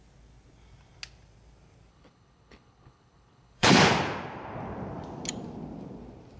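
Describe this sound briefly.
Remington Tac-14 pump-action shotgun: light clicks as a shell is loaded.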